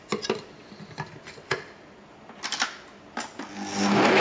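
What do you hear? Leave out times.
A few knocks and clatters as ingredients go into a blender jug.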